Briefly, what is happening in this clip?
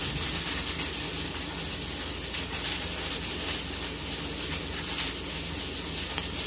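A crisp breaded air-fried chicken nugget being pulled apart by hand, with faint crackling over a steady background hiss.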